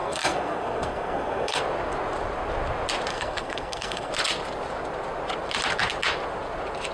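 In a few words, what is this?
saw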